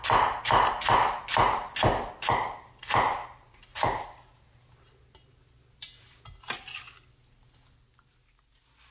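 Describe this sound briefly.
Big vintage Chinese cleaver cutting a red onion on a wooden cutting board.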